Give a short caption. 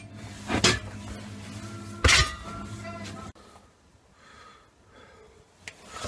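Three sharp metallic clinks of metal knocking on metal, the third the loudest, over a steady low hum.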